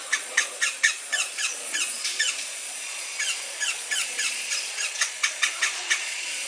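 Baby howler monkey squeaking: a quick run of short, high-pitched chirps, several a second, with a brief lull about midway.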